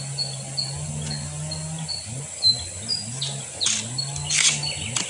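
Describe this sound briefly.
Bamboo being split into thin strips with an itak (bolo knife): scattered sharp knocks and cracks. A bird calls in quick runs of short high chirps over a steady high hiss.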